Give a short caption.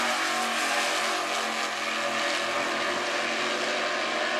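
Two Stock Eliminator drag cars' engines are held at steady revs on the starting line.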